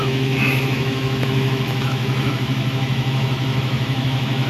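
A steady low machine hum with a faint hiss, unchanging throughout.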